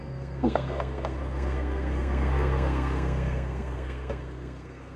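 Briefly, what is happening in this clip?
Liquid poured from a plastic jerrycan into a plastic measuring jug.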